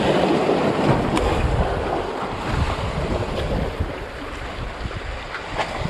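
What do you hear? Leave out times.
Wind buffeting the microphone over the wash of sea waves.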